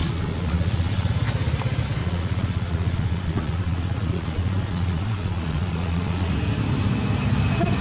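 A motor vehicle engine running steadily, a low pulsing rumble, with one brief sharp click near the end.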